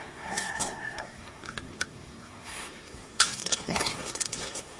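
Banding pliers clicking and snapping as a leg band is closed on a bald eaglet's leg, loudest in a cluster of sharp clicks from about three and a half seconds in. Near the start a bird in the background gives one drawn-out, held call.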